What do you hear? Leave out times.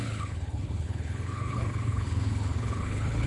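Motorcycle engine running while riding, a steady pulsing low rumble heard from on the bike.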